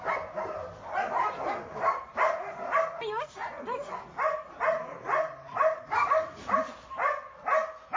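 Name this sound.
dog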